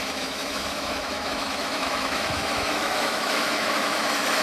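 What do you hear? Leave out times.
Running noise of a 3D-printed model T-34 tank driving through grass, a steady mechanical whirr that grows louder as it comes close, peaks.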